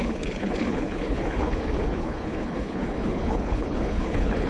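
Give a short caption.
Mountain bike being ridden along a dirt trail: a steady rushing rumble of tyres and moving air.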